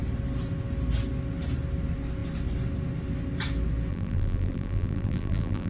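River cruise boat's engine running with a steady low drone, heard inside the glass-enclosed passenger cabin, with scattered sharp ticks or rattles every second or so.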